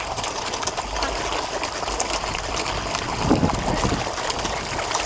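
Many large fish churning and splashing at the water's surface, a continuous spattering of many small splashes as they crowd for food, with a louder burst about three and a half seconds in.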